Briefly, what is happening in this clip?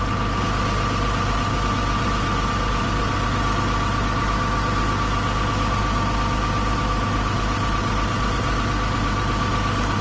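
Long-tail boat engine running steadily under way, a loud, even drone with a thin steady whine above it.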